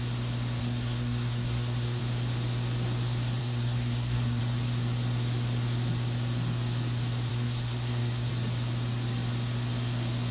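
Steady low hum with an even hiss, unchanging throughout, typical of electrical hum and noise from a sound system.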